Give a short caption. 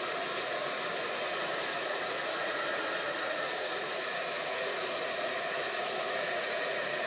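Hand-held hair dryer blowing hair, a steady loud rush of air.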